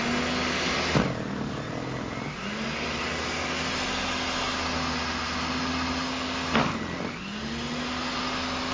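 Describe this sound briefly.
Greenworks 13-amp corded electric snow blower running as it is pushed through piled snow on a walkway, with a hiss of snow being churned and thrown.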